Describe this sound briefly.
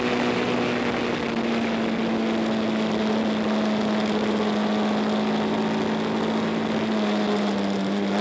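1962 Matchless G50 single-cylinder four-stroke racing engine running hard at speed, heard from on board.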